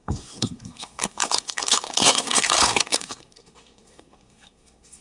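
Wrapper of an Upper Deck hockey card pack being torn open and crinkled, a run of crackling lasting about three seconds that then stops.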